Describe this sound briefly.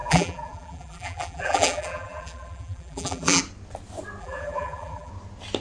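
Sharp clicks and taps of a small product's packaging being handled and pried open.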